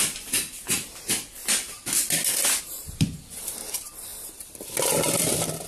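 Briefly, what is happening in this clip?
Kitchen containers and a small aluminium pot clattering and knocking as they are handled on a counter.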